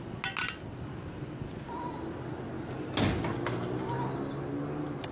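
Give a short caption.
Water poured from a glass jug into a pressure cooker.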